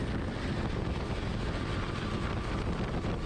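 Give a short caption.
Go-kart engine running hard at racing speed, its note wavering up and down through the corners, under heavy wind noise on the onboard camera's microphone.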